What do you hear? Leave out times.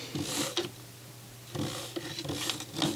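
Plastic parts of a NAD C540 CD player's disc-loader mechanism clicking, knocking and scraping as it is handled and turned over by hand, in irregular bursts.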